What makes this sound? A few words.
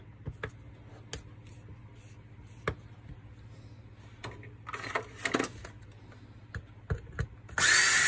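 cordless drill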